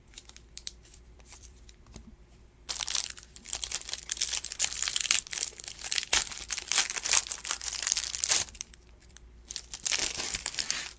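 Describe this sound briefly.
Clear plastic trading-card pack wrapper being torn open and crinkled in the hands.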